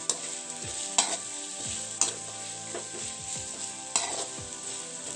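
Sliced onions and carrot strips sizzling steadily in oil in a metal kadai as they are sautéed, with a slotted metal spoon stirring through them and clinking against the pan four times.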